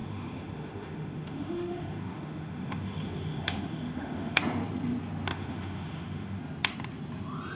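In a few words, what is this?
plastic housing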